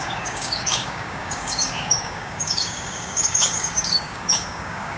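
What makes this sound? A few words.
songbird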